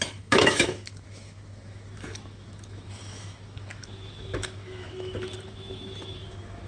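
Stainless steel plates clattering together, two sharp knocks about half a second in, as a small plate of mangoes is handled and set down; then a few faint clinks over a low steady hum.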